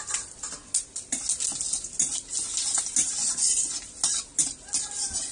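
Metal spatula scraping and clinking against a steel kadai in quick, irregular strokes while whole spices fry in oil with a faint sizzle.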